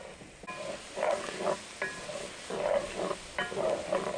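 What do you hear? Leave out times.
A wooden spoon stirring food in a metal frying pan, knocking and scraping against the pan many times, while the food sizzles.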